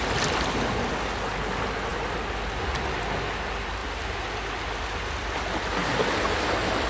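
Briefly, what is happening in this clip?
Waves washing in at the water's edge.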